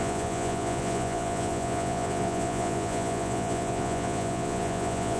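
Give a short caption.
Cessna 172 Skyhawk's engine and propeller droning steadily, heard inside the cabin, with a steady high-pitched whine running through it and no change in power.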